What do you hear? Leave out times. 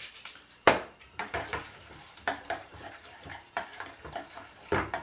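A salt mill grinding over the bowl with quick rasping clicks.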